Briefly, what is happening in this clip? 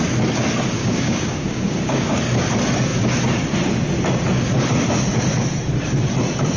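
Container freight train passing close by at a station.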